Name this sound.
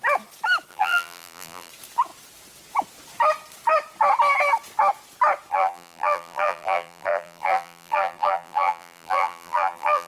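beagle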